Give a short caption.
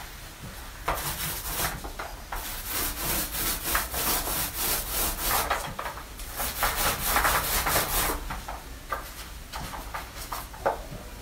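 Mini paint roller rolled back and forth over a countertop, spreading a textured stone-fleck coating, making a faint rubbing sound in repeated strokes, with a few light clicks and knocks between them.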